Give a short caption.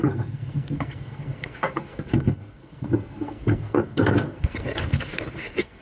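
Handling noise from a wire suet cage feeder: irregular clicks, clacks and rattles as the cage is opened and moved on a wooden table, with knocks from a small plastic container against it.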